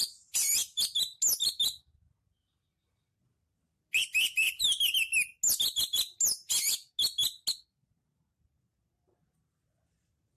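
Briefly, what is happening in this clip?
Orange-headed thrush singing.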